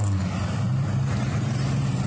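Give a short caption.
Road traffic passing close by on a city street: a vehicle's engine accelerates.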